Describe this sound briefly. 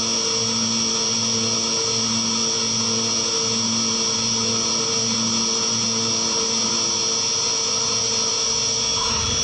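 CNC mini milling machine cutting aluminium plate with a small end mill under flood coolant. The spindle gives a steady high whine over the cutting noise, which pulses at a regular rhythm as the tool works around its path.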